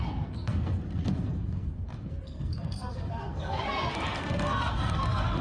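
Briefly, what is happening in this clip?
Basketball being dribbled on a hardwood gym floor during a game, with players' and spectators' voices calling out.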